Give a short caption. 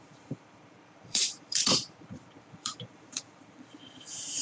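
Aluminium can of vodka-and-ginger-ale chuhai being opened.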